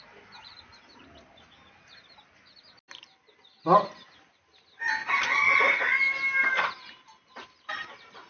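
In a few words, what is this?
rooster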